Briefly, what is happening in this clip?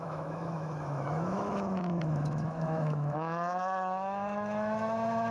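Front-wheel-drive rally cars at full throttle on a gravel stage: an engine revs hard, its pitch climbing and dropping again and again through quick gear changes as the car approaches.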